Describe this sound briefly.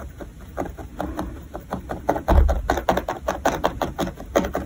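Felting needle repeatedly stabbing through wool fibres and a felt backing into a foam pad.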